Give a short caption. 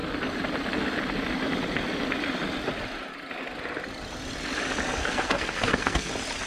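Mountain bike ridden fast along a rough dirt trail: continuous tyre rumble and rattling of the bike over the ground, dipping briefly a few times.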